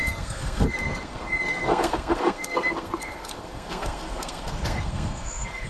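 HeyBike Mars e-bike riding down a steep dirt and rock trail: tyres rattling and knocking over stones, with wind rumble on the microphone. A thin high squeal comes and goes, typical of the brakes being dragged on the descent.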